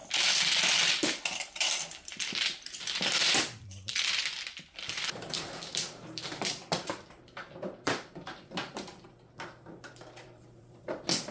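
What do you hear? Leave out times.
Mahjong tiles clattering and clicking as they are swept together and pushed into the centre of an automatic mahjong table, with long rattling runs of tiles knocking against each other.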